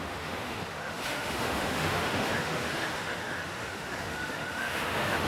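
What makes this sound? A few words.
ocean waves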